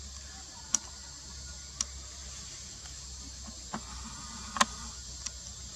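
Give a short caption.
Forest ambience: a steady high-pitched insect drone, with about a dozen sharp clicks and snaps at irregular intervals.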